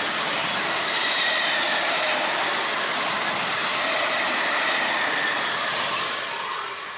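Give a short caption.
MTR East Rail line Metro-Cammell electric multiple unit (MLR) passing close by at speed.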